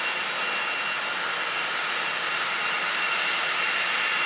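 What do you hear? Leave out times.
Aircraft turbine engines running steadily, a constant whine with high tones.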